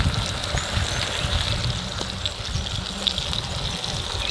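Sliced potatoes and mushrooms sizzling in a frying pan on a portable gas stove, a steady hiss with small crackles. A steady low rumble runs underneath and is the loudest part.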